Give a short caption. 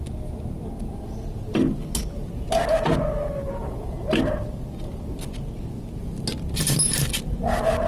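Light metallic clicks and clinks of rear drum brake hardware being handled while the return spring is fitted on a Mitsubishi L300, irregular, with a handful of louder clicks spread through.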